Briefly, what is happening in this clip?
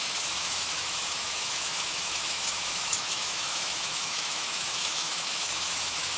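Steady rain falling, a dense, even hiss with scattered individual drops ticking through it.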